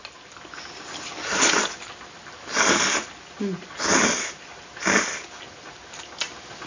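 People slurping thin bibim-guksu (spicy mixed) noodles: four short, noisy slurps about a second apart, starting about one and a half seconds in, with a brief hum between the second and third.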